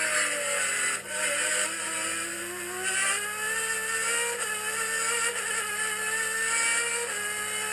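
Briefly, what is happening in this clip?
Onboard sound of a Chevy race car's engine at full throttle on a lap. The revs climb and drop back at each upshift, several in a row.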